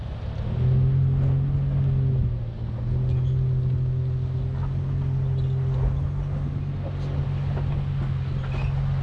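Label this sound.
truck engine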